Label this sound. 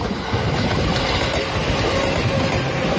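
train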